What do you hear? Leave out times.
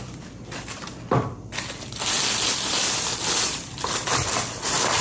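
Two short knocks.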